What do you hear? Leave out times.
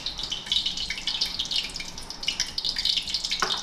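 Hot oil in a wok sizzling and crackling as pieces of meat are dropped in to fry.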